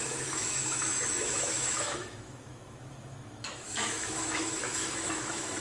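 Water running from a bathroom tap into the sink while the face is rinsed after shaving. It drops away about two seconds in and starts again suddenly a second and a half later.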